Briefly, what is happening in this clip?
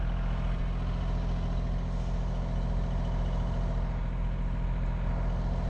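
Fire truck's diesel engine running steadily at high revs.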